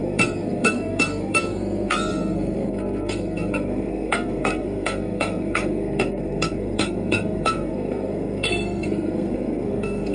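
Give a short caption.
Blacksmith's hand hammer striking hot iron on an anvil while forging a fire poker.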